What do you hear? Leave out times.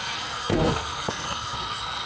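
Steady hiss of a gas hob burner heating oil in a stainless steel pot.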